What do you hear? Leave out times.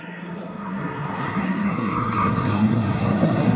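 Test Track ride vehicle rolling along its track through the show building.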